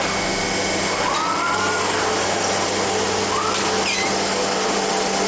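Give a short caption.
Running palletizing line of KUKA KR 180 PA robots and conveyors: a steady machine hum and hiss.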